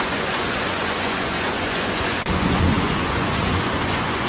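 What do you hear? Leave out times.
Heavy rain pouring steadily.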